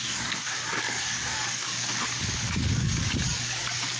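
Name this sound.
pigeon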